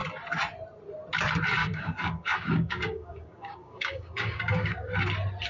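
A thin metal wire scraping and clicking in the gap of a metal window frame as it is poked in and worked around to reach the latch: a run of irregular clicks and scrapes.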